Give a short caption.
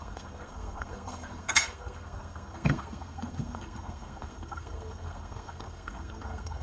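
Aluminium pot of fish broth bubbling on a gas burner, with a few sharp metal clinks of the pot and lid.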